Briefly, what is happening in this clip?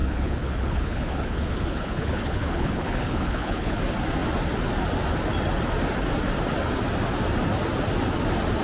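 Steady, unbroken rush of fast-flowing mountain water from a river and waterfall.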